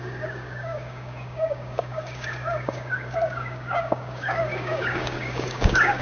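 Pack of hunting dogs baying on the trail of a wild boar: a run of short yelping calls, several a second, growing louder through the clip. Crackling and rustling clicks join in near the end.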